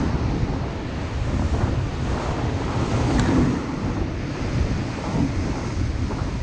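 Whitewater of a big river rapid rushing and churning around a raft, with wind rumbling on the microphone. A brief sharp click comes about three seconds in.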